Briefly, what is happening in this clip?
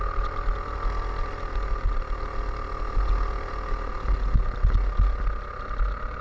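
Go-kart engine running at speed, heard from the driver's seat, its pitch rising and falling a little through the corners, over a heavy low rumble of wind and chassis vibration.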